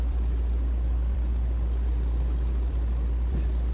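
A steady, low hum with no change over the few seconds.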